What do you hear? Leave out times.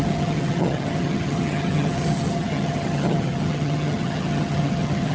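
EP2D electric train: a steady low rumble with one constant whine held at a single pitch, and a couple of faint brief rises.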